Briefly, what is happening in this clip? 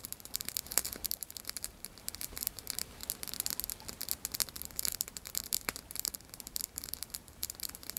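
Small fire of dry twigs and spruce sap crackling.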